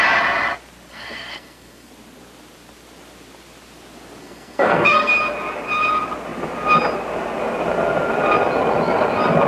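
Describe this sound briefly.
Streetcars running on street-railway track.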